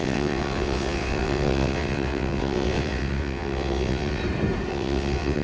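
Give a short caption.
Freight train cars rolling past close by: a rumble with the repeated clacking of steel wheels, and a steady squeal held under it.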